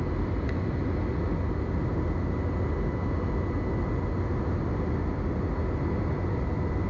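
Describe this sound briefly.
Airbus A320neo cabin noise in flight, heard inside the cabin over the wing: a steady, even roar of the engines and airflow, with a faint steady high whine on top.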